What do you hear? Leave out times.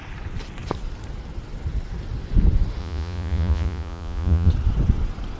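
Strong squall wind ahead of a hurricane, buffeting a phone's microphone in uneven low gusts.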